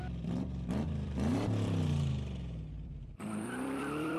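Car engine revving in several quick blips, each rising and falling in pitch, then after an abrupt cut about three and a half seconds in, an engine accelerating with a steadily rising pitch.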